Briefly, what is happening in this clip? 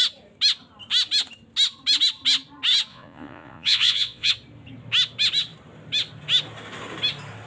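White-breasted woodswallow chicks calling over and over with short, harsh begging squawks in quick bursts.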